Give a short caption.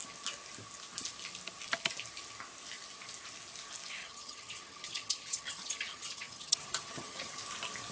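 Maltese dog gnawing a hard stick-shaped dog chew: irregular wet clicks and crunches of teeth on the chew, with a faint steady hum underneath.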